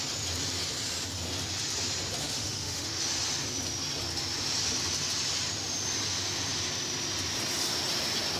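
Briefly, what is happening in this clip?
Large mining dump truck driving along a haul road, heard from its cab: a steady low diesel rumble with a high whine that wavers up and down in pitch.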